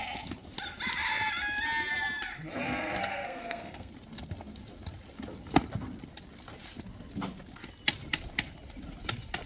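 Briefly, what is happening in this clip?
A flock of black-headed sheep bleating several times.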